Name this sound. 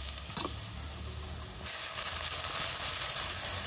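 rooster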